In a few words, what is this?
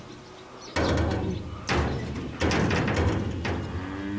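cow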